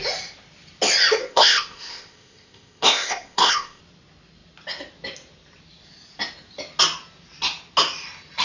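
A person coughing repeatedly: a dozen or so short coughs, often two at a time, with brief pauses between.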